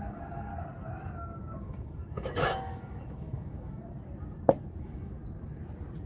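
A soldering iron and tools handled on a metal-cluttered workbench: a short ringing metallic clatter about two and a half seconds in, then one sharp click just before five seconds.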